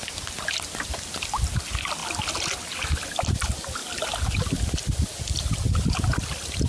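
Double-bladed kayak paddle strokes on a lake: blades dipping and splashing, with water dripping off the paddle. A low rumble of wind on the microphone builds over the last few seconds and becomes the loudest sound.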